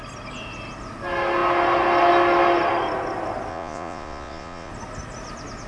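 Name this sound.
freight train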